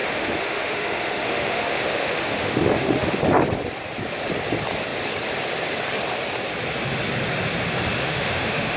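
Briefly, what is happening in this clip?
Storm wind and heavy rain rushing steadily.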